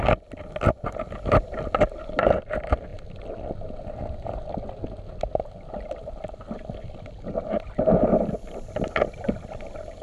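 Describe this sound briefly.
Muffled underwater sound.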